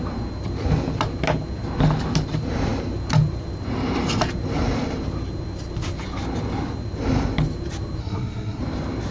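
Hand work on small model-boat drive parts on a wooden board: light taps, rubs and a few sharp clicks as a hex key, metal shafts, universal joints and a small electric motor are handled and set down. The loudest click comes a little over a third of the way in.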